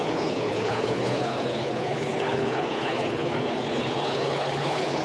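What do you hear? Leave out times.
A pack of dirt-track modified street race cars running hard around the oval, their engines in a loud, steady drone. The pitch rises and falls now and then as cars pass through the turns.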